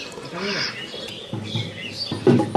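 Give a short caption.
Chickens clucking.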